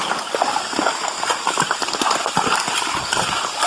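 Horses' hooves clopping on river rocks and splashing through shallow water in an uneven, irregular run of knocks.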